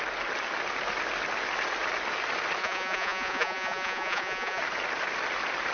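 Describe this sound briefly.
Large audience applauding.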